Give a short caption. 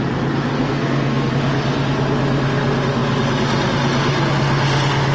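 KiwiRail diesel-electric locomotive working at full power, its engine running with a steady deep drone.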